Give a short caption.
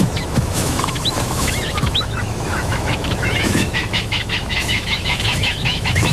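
Birds chirping and calling.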